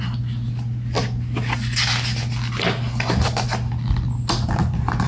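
Paperback picture book being opened: the cover and pages rustle and crackle under the hands, with a few light taps of fingers on paper, over a steady low hum.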